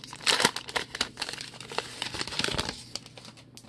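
Wrapper of a Topps Gypsy Queen baseball card pack crinkling and tearing as it is peeled open by hand. The crackling is loudest about half a second in and thins out after about three seconds.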